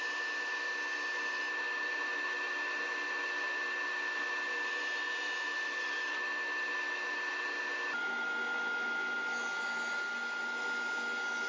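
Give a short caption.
Table saw running, a steady motor whine over an even rushing noise.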